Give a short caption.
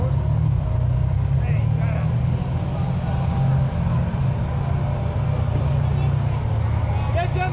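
A motor vehicle's engine idling steadily.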